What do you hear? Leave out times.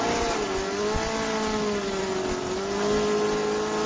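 Miniature multi-cylinder V-type model engine running fast with a buzzing, hissy note.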